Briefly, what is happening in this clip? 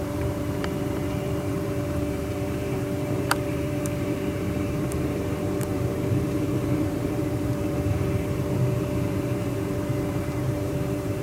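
Boeing 737-500's CFM56 jet engines at taxi idle, heard from a distance: a steady hum with several held tones over a hiss.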